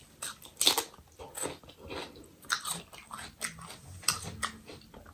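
Close-miked crunching and chewing of a raw celery stick: faint, irregular crisp crunches, one or two a second, with a louder crunch near the end.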